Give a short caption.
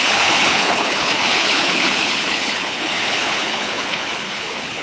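Small sea waves lapping and washing over a pebble shore.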